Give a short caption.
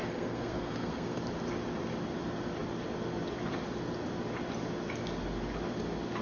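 Close-up eating sounds.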